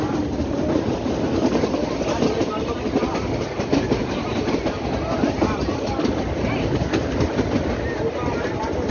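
Narrow-gauge train of the Kangra Valley Railway heard from on board, running along the track: a steady rumble of wheels on rails with a scatter of small clicks and rattles.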